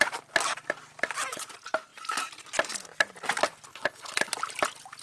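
Water sloshing and dripping in a large metal basin as banana blossoms are handled and their outer bracts peeled back, with many short clicks and splashes throughout.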